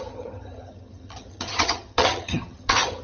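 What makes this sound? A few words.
gas stove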